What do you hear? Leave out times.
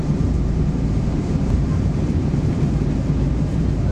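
Steady cabin noise inside a Boeing 777-200ER taxiing after landing, its Rolls-Royce Trent engines at low thrust: a low, even rumble with a faint steady whine above it.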